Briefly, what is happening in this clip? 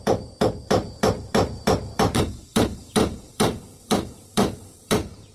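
Claw hammer driving a nail through a corrugated roofing sheet into a bamboo frame, with a steady run of strikes.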